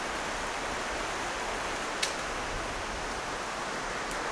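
Steady rushing of a nearby river and small waterfall, with two faint clicks, one about two seconds in and one near the end.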